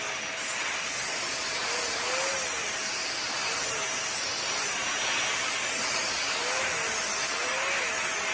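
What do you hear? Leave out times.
Stick vacuum cleaner running on a rug as its floor head is pushed back and forth.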